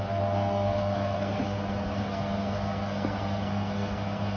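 Steady low electrical hum from an appliance running in the room, with a couple of faint ticks.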